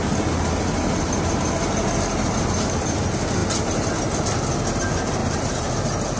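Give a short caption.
John Deere 5310 tractor's three-cylinder diesel engine running steadily under load while its mounted harvester cuts thick corn stalks, with rattling and clicking from the header and reel.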